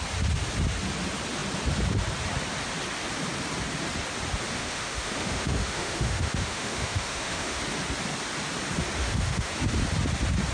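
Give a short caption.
Waterfall plunging into a pool: a steady, even rush of falling water, with irregular low thumps of wind buffeting the microphone.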